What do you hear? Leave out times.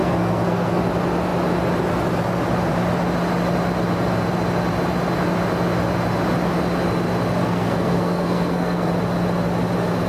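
Steady cabin drone of a Tupolev Tu-134B in cruise: its tail-mounted Soloviev D-30 turbofans heard as two low, even hums under a broad wash of noise.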